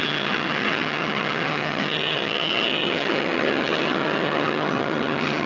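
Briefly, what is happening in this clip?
Street traffic.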